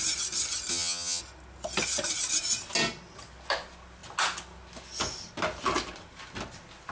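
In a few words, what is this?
whisk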